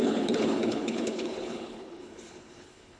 Sound effects > Objects / House appliances
A plastic watering can fell down on the church floor with rebounds. Recorded on Xiaomi MI10 Lite